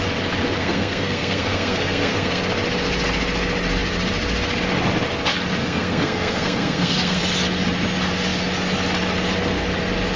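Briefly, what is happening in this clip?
Rock crushers running.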